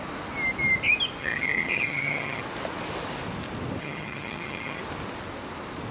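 A bird chirps a quick run of short, sliding notes about half a second to two and a half seconds in, over a steady rush of traffic and wind noise.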